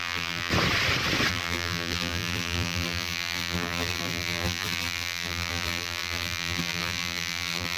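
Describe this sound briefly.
Steady rushing hiss of a waterfall pouring down a cliff, with wind buffeting the microphone in irregular low gusts.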